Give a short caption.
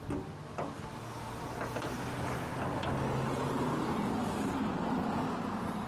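Metal fan shroud with an electric fan being set against a forklift radiator: a run of light knocks and clanks as it is fitted.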